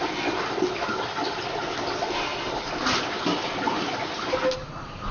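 Rushing, splashing water with a few knocks, dying down about four seconds in.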